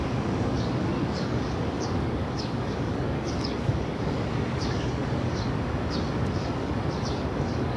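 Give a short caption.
Steady outdoor background noise of distant vehicle traffic.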